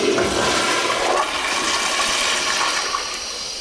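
Toilet flushing: a sudden gush of water, strongest in the first second and a half, easing into a steady rush of refilling water.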